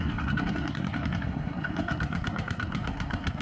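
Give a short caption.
Kubota RT155 walk-behind tractor's single-cylinder diesel engine running with a fast, even firing beat, pulling a trailer loaded with rice sacks.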